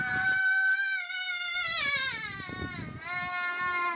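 A child wailing: one long high cry that holds its pitch and then falls away, followed near the end by a second, shorter cry.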